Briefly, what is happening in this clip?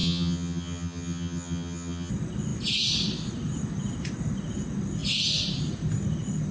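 Savanna nightjar calling.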